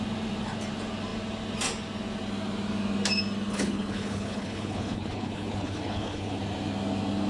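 Steady electrical hum inside a 2012 SMW traction elevator car as it travels, with a few light clicks. A short beep about three seconds in comes as a car button is pressed.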